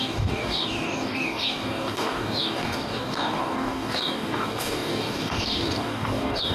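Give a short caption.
Tennis balls struck by rackets on a hard court, heard as several sharp pops spread through the rally. A small bird chirps over and over throughout, over a steady low hum.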